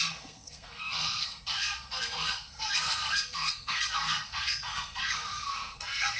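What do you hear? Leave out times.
Fowl honking over and over in a long series of harsh calls.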